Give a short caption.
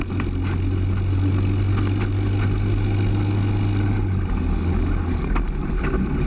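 Briggs & Stratton LO206 single-cylinder four-stroke kart engine running at racing speed, heard onboard; its note holds strong on the straights and drops back several times as the driver lifts for corners, with the engine of a kart close ahead mixed in.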